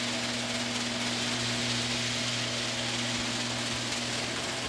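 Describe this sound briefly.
A few knocks and handling bumps.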